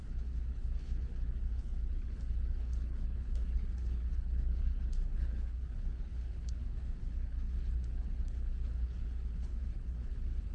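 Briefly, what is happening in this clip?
Steady low rumble of the ferry's engines, heard from inside the ship.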